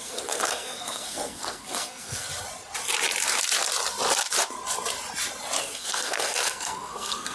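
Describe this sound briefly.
Silk sarees rustling and crinkling as they are unfolded and spread out by hand, with a few sharp taps.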